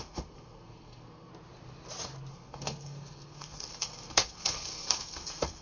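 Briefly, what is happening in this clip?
Trading-card boxes and foil card packs being handled on a table: scattered clicks and knocks of cardboard, with several bursts of crinkling from the foil pack wrappers.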